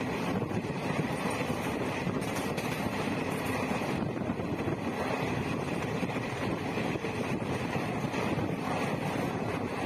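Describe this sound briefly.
Diesel electric multiple unit (DEMU) passenger train running, heard from on board: a steady, loud rumble of engine and wheels, with wind noise on the microphone.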